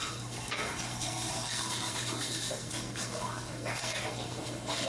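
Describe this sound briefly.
Two children brushing their teeth with manual toothbrushes: faint, irregular scrubbing of bristles on teeth, over a steady low hum.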